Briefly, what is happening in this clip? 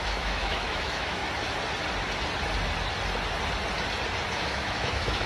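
Steady rushing noise with a low rumble: wind buffeting the phone's microphone while riding a scooter.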